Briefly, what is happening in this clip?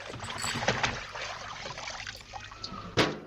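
Water sloshing and splashing as whole red snapper are rinsed by hand in a basin.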